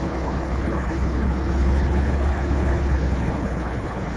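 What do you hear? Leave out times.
Motor vehicle engine and road noise heard from inside the cab.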